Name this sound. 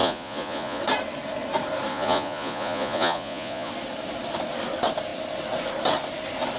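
wok stir-frying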